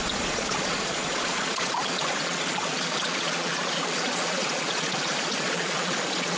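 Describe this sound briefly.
Small muddy stream flowing, a steady, even rush of water.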